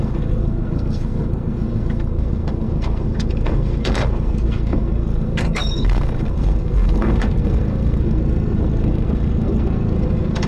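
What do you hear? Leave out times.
Car engine running steadily at low revs, heard from inside the cabin.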